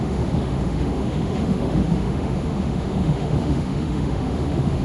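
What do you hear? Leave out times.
Osaka Metro 30000 series subway train running, heard from inside the car as a steady, deep rumble of wheels and running gear.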